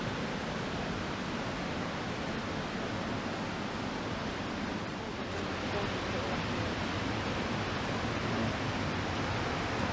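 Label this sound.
river rapids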